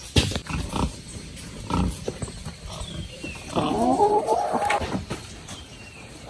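An animal's call lasting a little over a second, about three and a half seconds in, after a few light knocks.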